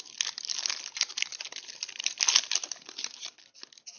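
Foil wrapper of a 2016 Donruss Optic football card pack being torn open and crinkled by hand: a dense crackling rustle, loudest about halfway through, thinning out near the end.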